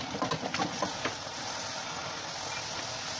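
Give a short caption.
Garlic cloves sizzling steadily in oil in an aluminium pot.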